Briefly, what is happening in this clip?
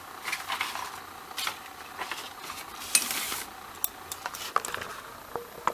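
Light clicks, taps and short rustles of small objects and paper being handled on a worktable.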